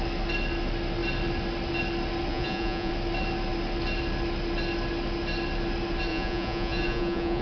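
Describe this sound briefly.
Diesel locomotive running steadily while rolling slowly through the yard, heard from aboard as a loud, steady engine hum over wheel and track noise.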